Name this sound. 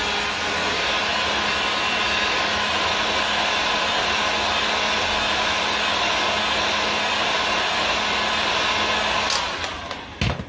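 electric motor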